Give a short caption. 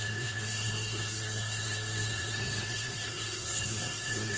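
TIG (argon) welding arc burning steadily on a steel pipe joint: a continuous electric hum with a faint high whine over it.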